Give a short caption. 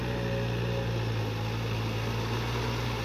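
Yanmar 494 tractor's diesel engine running steadily under load as it tills a flooded rice paddy on steel cage wheels.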